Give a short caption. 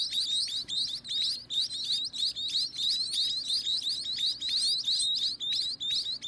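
Nestlings begging to be fed.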